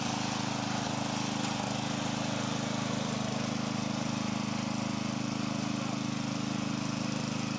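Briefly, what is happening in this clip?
Engine of a Murray riding lawn mower running steadily as the mower is driven along, its even note holding without revving up or down.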